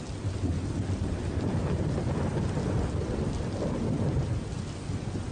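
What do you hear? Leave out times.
Rain-and-thunder ambience: steady rain hiss, with two long low rolls of thunder.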